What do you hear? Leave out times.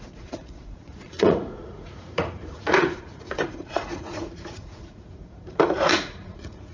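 Handling noises on a wooden workbench: a few separate knocks and clicks with some rubbing, as a flat hard case is picked up among the tools.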